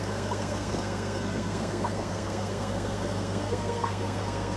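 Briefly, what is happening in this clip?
Steady bubbling and trickling of water from air-driven sponge filters in a fish tank, over a constant low hum.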